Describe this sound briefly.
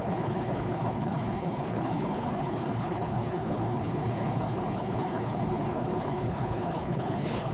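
Running noise inside a JR Nara Line rapid train's passenger car: a steady rumble of wheels on rail and running gear.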